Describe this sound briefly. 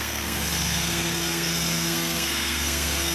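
Align T-Rex 500 electric RC helicopter flying and hovering.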